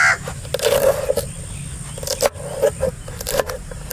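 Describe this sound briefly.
Chef's knife chopping green chillies on a wooden cutting board.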